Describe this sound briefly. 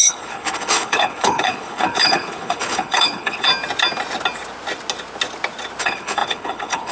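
Hand ratchet wrench clicking in quick back-and-forth strokes while working the rear brake caliper bracket bolts.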